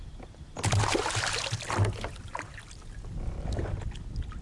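Water splashing about a second in as a small northern pike is released from a kayak and drops back into the river. A quieter splash and rustle follow a couple of seconds later.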